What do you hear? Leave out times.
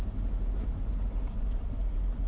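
A car driving, heard from inside the cabin: a steady low rumble of road and engine, with scattered light clicks and rattles.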